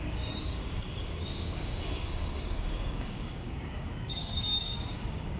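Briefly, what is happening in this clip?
Outdoor urban ambience.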